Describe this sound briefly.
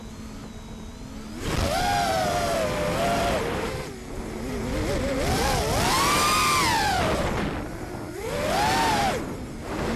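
Armattan Chameleon FPV quadcopter's brushless motors and propellers, picked up by its onboard RunCam Split.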